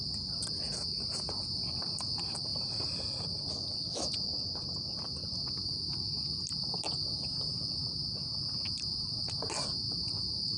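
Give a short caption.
A steady, shrill chorus of night insects in the forest, one unbroken high-pitched tone, with a few sharp clicks scattered through it.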